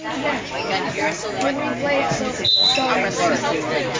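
Overlapping chatter from people in a gym. About two and a half seconds in comes a short, loud blast of a referee's whistle, the signal that starts the wrestling bout.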